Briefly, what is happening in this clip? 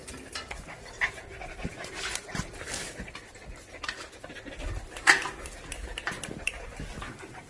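Bernedoodle puppies panting, with scattered light clicks and knocks from their moving about.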